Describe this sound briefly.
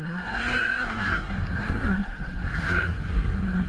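Ski-Doo snowmobile engine running hard under load through deep snow, held at high revs.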